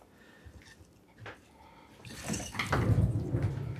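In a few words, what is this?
plastic parts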